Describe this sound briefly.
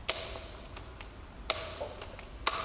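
Rotating head of an AGP PF8 press fitting tool being turned by hand and snapping into its 45-degree detents.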